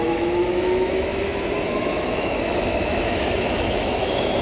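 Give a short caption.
Singapore MRT C751A train's Toshiba IGBT-VVVF traction inverter and motors whining as the train pulls away and accelerates: several tones rise together in pitch.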